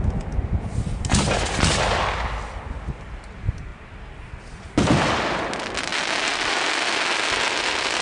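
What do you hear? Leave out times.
Aerial firework shells bursting overhead.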